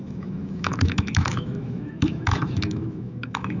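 Typing on a computer keyboard: a run of irregular keystrokes beginning about half a second in, entering a short line of code.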